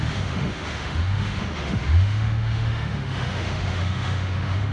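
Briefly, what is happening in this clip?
Motorboat engine running, its speed shifting up and down several times, with wind buffeting the microphone and water splashing against the hull.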